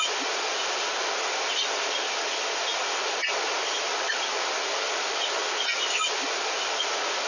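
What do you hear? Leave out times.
Metal utensils clinking lightly against bowls and dishes, about eight short clinks, several in quick pairs, over a steady faint hiss.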